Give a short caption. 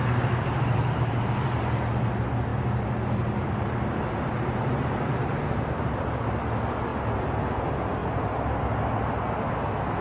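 Continuous jet airliner engine noise, steady and loud.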